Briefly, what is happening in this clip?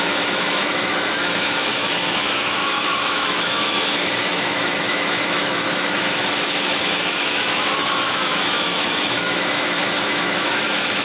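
Bicycle-chain kinetic sculpture running: a steady electric-motor hum with chains and sprockets whirring.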